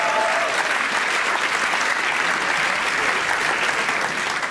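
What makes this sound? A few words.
audience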